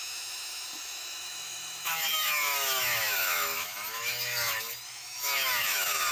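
Dremel rotary tool with a cutoff wheel running with a steady whine, then grinding loudly into a plastic model-kit part about two seconds in to cut away flash, its pitch sinking and rising again. The grinding eases briefly about a second before the end, bites in again, and stops abruptly.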